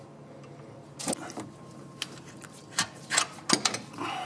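Hand tools clinking and knocking on metal as the alternator's mounting bolts are worked loose: a few scattered clicks, coming thicker toward the end.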